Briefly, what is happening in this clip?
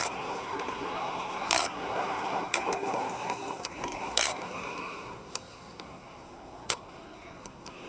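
1/8-scale electric RC car with a Castle Sidewinder 8th-scale 2200 kV brushless motor, driving on gravel: motor whine and tyres crunching through loose gravel swell and fade as it speeds past and away, several times over. Sharp clicks and ticks are scattered throughout.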